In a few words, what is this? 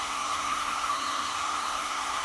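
hair dryer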